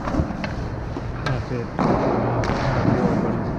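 Ice hockey goalie's skates and pads scraping across the ice in a butterfly slide from post to post, loudest about two seconds in, with sharp knocks of puck and stick on the ice.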